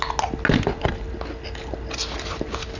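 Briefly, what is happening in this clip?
Close-miked chewing and crunching of a spoonful of food eaten from a cup, with small clicks throughout.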